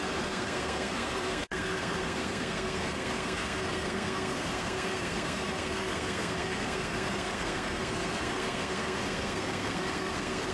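Steady whir of rack-mounted server and equipment cooling fans, with a constant hum tone under it. The sound cuts out for a split second about one and a half seconds in.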